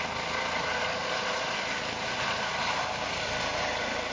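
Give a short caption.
Eurocopter EC135-P2 helicopter running: its twin Pratt & Whitney Canada PW206B2 turboshaft engines and rotor make a steady, loud noise.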